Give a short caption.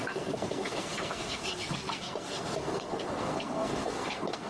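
Stir-frying in a wok over a high gas flame: the food sizzles steadily while a metal ladle scrapes and clanks against the pan again and again.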